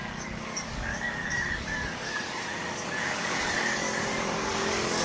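Motor-vehicle traffic running steadily on a nearby road, with a faint high ticking about two and a half times a second that fades after a couple of seconds.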